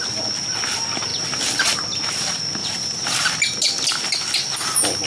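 Outdoor ambience with a steady high-pitched insect drone throughout. About three and a half seconds in comes a quick run of sharp clicks and high chirps, with a short rising-and-falling high call near the end.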